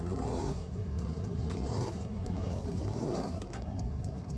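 Off-road engines running with a steady low rumble, one of them revved hard three times in rising surges as an ATV churns through a mud hole.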